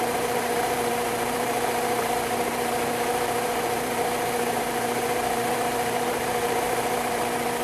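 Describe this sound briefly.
Steady machine hum with a constant pitched drone that does not change.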